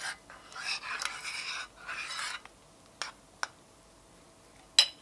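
Metal spoon stirring and mashing a thick oat-and-peanut-butter mixture in a bowl, a rough scraping for about two and a half seconds, then a few light taps of the spoon against the bowl.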